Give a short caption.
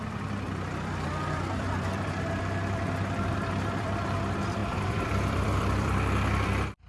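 Farmtrac 60 Super Max tractor's diesel engine running steadily under load while pulling a laser land leveller through wet soil, growing slowly louder.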